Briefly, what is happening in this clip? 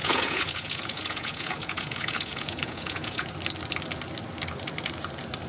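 Battered chicken pieces deep-frying in hot oil in a frying pan.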